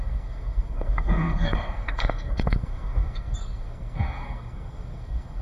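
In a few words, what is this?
wrench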